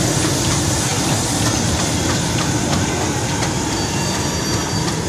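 A large flatbread deep-frying in a steel karahi of hot oil: a steady sizzle over a low street rumble.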